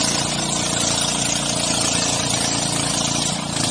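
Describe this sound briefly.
Outboard motor of a motorized dugout canoe running steadily under way, under a constant rush of water along the hull.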